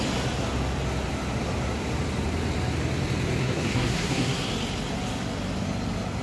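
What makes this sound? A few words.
bus engine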